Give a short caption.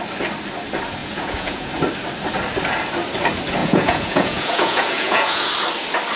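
Steam tank locomotive moving a train of coaches slowly past, with steam hissing and wheels and coaches clicking and knocking over the rail joints.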